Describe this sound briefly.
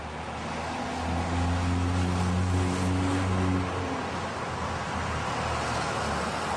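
A sharp click.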